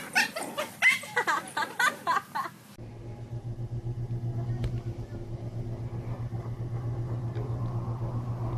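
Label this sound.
dog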